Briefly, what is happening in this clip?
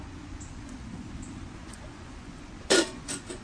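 A few sharp metal clinks from a camp cooking pot and its lid being handled over a low, steady background.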